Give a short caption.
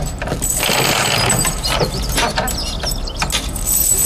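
Rattling and clanking of a mine shaft lift cage and its metal machinery, with jangling clicks.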